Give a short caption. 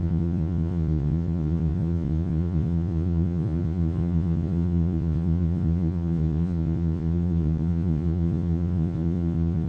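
Cabin noise of a Boeing 777-200ER climbing after takeoff: a steady low roar of its Rolls-Royce Trent engines at climb power and the air rushing past the fuselage, heard from a window seat over the wing, with a few faint steady hums above the roar.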